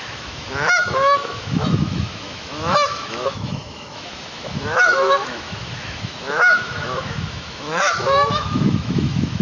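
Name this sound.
goose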